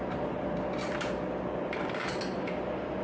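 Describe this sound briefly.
Irregular small clicks and taps of the cooler's metal backplate screws and nuts being handled and threaded on, about ten in all, over a steady background hum.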